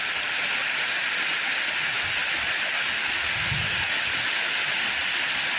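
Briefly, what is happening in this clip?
Floodwater from heavy rain pouring over a masonry weir on a swollen stream and churning below it.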